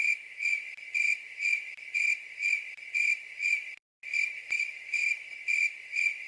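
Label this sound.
insect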